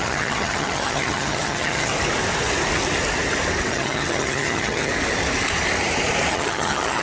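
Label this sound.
stream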